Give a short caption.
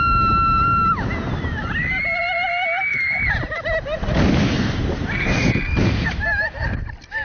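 Two women screaming on a slingshot ride launch.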